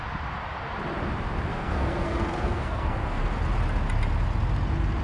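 Steady low rumble of road vehicle noise, growing a little louder about two seconds in.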